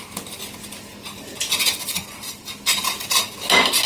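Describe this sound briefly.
Black plastic spatula scraping and knocking against a round baking tin while prising out a slice of baked cookie.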